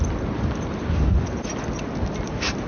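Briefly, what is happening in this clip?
Wind gusting on the phone microphone.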